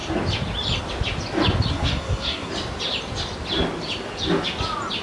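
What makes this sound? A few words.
bird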